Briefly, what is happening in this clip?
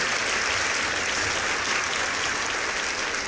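A crowd applauding.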